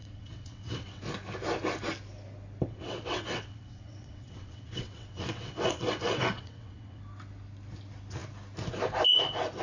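Kitchen knife sawing through raw chicken breast on a cutting board, in four bursts of quick back-and-forth strokes with the blade rubbing on the board. A short high squeak comes about eight and a half seconds in, the loudest moment.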